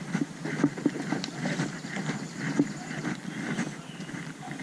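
Footsteps and irregular knocking on a dock's deck, with two sharper knocks, one about a second in and one just before the three-second mark.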